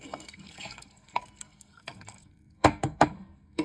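Wooden spoon stirring rice and water in an aluminium pressure cooker, with a soft liquid swishing, then a few sharp knocks against the pot near the end.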